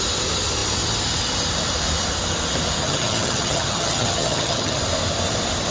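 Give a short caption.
Gas pump at a filling station running.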